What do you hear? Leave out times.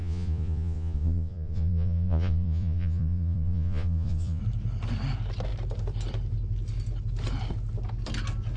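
Pickup truck engine idling steadily while hounds are loaded into a metal dog box on the truck bed, with repeated clanks, clicks and rattles of the box's doors and latches.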